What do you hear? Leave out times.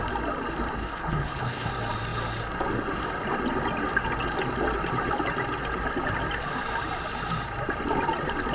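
Scuba diver breathing through a regulator, heard underwater.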